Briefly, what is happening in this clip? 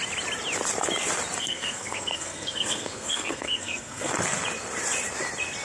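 Songbirds singing with many short high notes throughout, over slow footsteps through grass and undergrowth.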